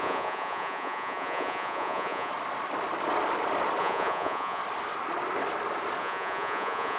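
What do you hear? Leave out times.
Road and engine noise inside a moving car, played back sped up: a steady hiss with faint whining tones that drift slowly in pitch.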